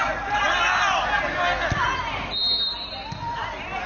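Several voices of players and spectators shouting and calling out across a soccer pitch during play, with a single thud of the ball being kicked about two seconds in.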